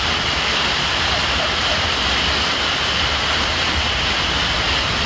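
Steady rain splashing onto the surface of a brimming water jar, with rainwater running from a plastic downpipe into it: an even, unbroken hiss.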